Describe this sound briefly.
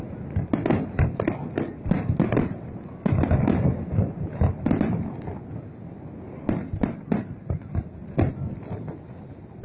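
Fireworks display: aerial shells bursting in rapid, overlapping bangs and crackles.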